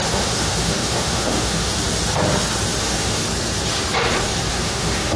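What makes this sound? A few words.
kitchen utensils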